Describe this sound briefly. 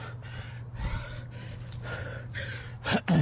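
A rock climber breathing hard and fast while straining up a crack.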